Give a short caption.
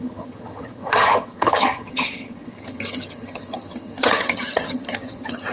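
Cardboard packaging being handled: a small white card box is lifted out of its card tray and opened. This gives a scatter of short scrapes and rustles of card rubbing on card, with quiet gaps between.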